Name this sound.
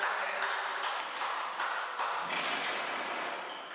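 table tennis ball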